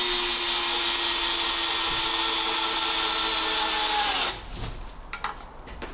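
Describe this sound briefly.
Bosch GSR 10,8-2-LI cordless drill driver in first gear driving 5×70 mm wood screws into a timber beam.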